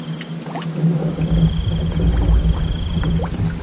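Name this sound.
boat engine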